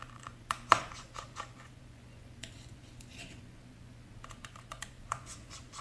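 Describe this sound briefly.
Small clicks and scratches of a precision screwdriver and fingers handling the internal parts of an opened iPhone 8 Plus: scattered light ticks.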